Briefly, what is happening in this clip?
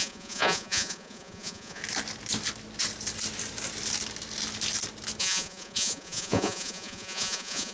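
Washi tape peeled off its roll and torn by hand, with the paper envelope rustling and crinkling as it is handled: a run of short sharp rips and crackles.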